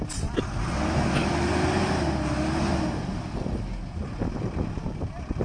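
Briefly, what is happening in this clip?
A stuck minibus's engine revving under load as it tries to pull its wheels out of soft, wet grass.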